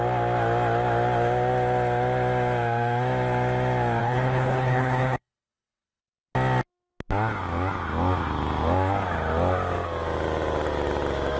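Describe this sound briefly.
Oshima 2P earth auger's 49.9 cc single-cylinder two-stroke engine idling.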